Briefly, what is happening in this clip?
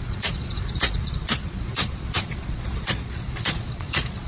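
Sharp knocks of a tool striking.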